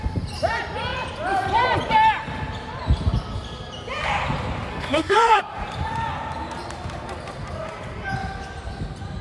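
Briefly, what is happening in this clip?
Basketball sneakers squeaking on a hardwood gym floor, many short squeaks coming and going, with a basketball bouncing. The sound echoes in a large gym hall.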